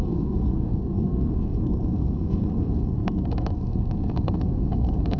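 Jet airliner's engines at takeoff power heard inside the cabin: a loud, steady low rumble, with a run of light clicks or rattles in the second half.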